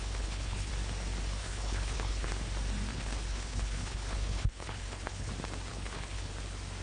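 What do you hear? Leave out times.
Steady hiss and low hum of an early sound-film soundtrack with no dialogue.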